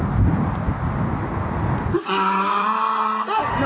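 Wind rumbling on the microphone, then a man's drawn-out vocal "ohh" held on one steady pitch for about a second and a half, reacting to a putt.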